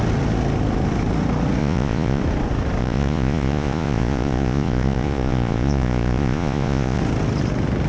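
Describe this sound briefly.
Go-kart's small engine running hard under the driver, its pitch rising and falling as the kart speeds up and slows through the corners.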